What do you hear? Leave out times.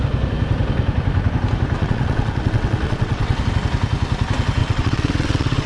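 Royal Enfield Himalayan 450's single-cylinder engine running as the motorcycle is ridden in traffic: a rapid, even pulse under a constant rush of noise.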